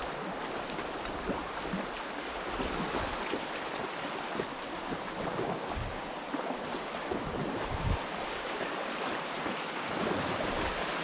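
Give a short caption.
Steady rush of creek water moving around a kayak. Wind gusts on the microphone now and then in short low thumps.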